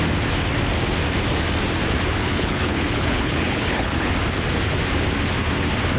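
Loud, steady wind noise buffeting a helmet-mounted camera's microphone at speed, with a Harbor Freight Predator 212cc single-cylinder engine running at full throttle underneath on a top-speed run.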